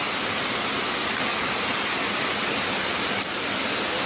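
Steady rush of water from a small waterfall spilling over rocks into a shallow stream.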